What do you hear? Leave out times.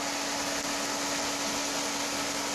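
Elm-seed pancakes frying in shallow oil in a pan.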